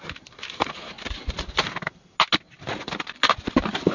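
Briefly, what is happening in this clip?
Corrugated cardboard shipping box being handled: slid across a cloth-covered surface and its top flaps pulled open, giving irregular scrapes, rustles and knocks.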